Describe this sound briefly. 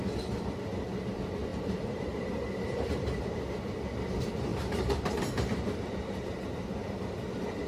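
NYC Subway R211 car with Alstom OptONIX IGBT-VVVF propulsion running between stations, heard inside the car: a steady rumble of wheels on rail with a few sharp clicks over rail joints.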